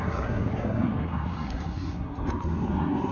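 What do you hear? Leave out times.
A steady low engine rumble with a hum in it, loud and unbroken.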